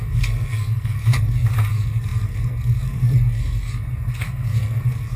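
Sportfishing boat's engines running with a steady low drone, heard from inside the cabin, with a few short clicks and knocks scattered through it.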